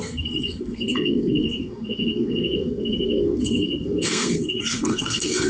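A cricket chirping steadily, about two short, even chirps a second at one high pitch. There is faint handling noise, with a soft rustle or knock about four seconds in.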